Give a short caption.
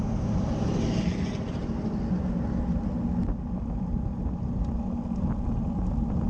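Wind rumble and tyre-on-road noise picked up by a bicycle-mounted camera riding at speed.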